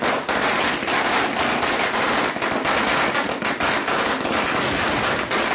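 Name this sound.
firecracker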